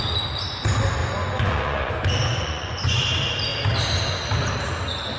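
A basketball being dribbled on a hardwood gym floor, repeated thuds, with sneakers squeaking sharply on the court several times during play.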